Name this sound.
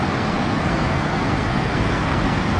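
ocean waves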